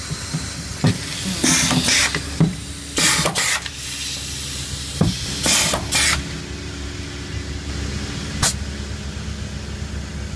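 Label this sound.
air drill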